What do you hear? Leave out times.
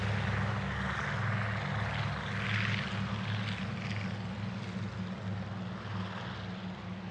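Four Pratt & Whitney R-1830 radial engines of a Consolidated B-24 Liberator, running low at taxi power.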